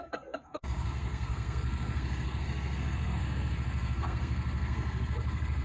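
Small utility vehicle's engine idling steadily with an even low chugging pulse, cutting in suddenly about half a second in after a short burst of laughter.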